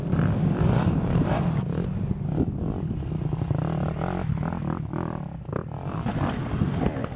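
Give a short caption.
Several enduro dirt bike engines running at a start line, revving up and down as riders pull away, the engine pitch rising and falling over a steady idle.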